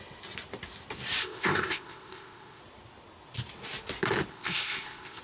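Hands handling cardstock on a craft mat: a string of short paper rustles and taps, the loudest cluster about three and a half seconds in.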